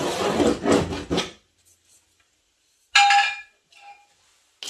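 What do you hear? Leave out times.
Art tools scrubbing and scratching on heavy textured watercolor paper mounted on a wooden board.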